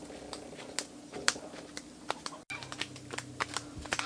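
Footsteps on dry ground and brush: scattered light clicks and crackles of feet on leaves and twigs, over a faint steady hum, broken by a brief gap a little over halfway through.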